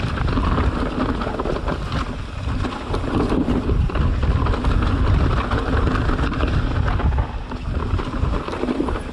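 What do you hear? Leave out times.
Mountain bike ridden fast downhill, with wind buffeting the microphone, tyre noise on the dirt, and frequent knocks and rattles from the bike over bumps.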